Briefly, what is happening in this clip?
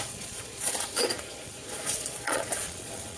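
Scattered clicks and knocks of hand tools on the alternator's mounting bolts as they are being taken out.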